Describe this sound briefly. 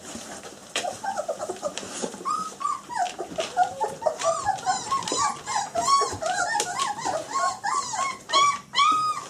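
Black German Shepherd puppies, about three weeks old, whimpering and squeaking in many short whines that bend up and down in pitch, with the odd small growl.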